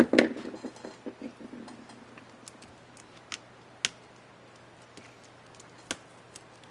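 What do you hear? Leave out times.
Small plastic clicks and snaps from a laptop keycap and its scissor clip being handled on an HP Mini 5101 keyboard.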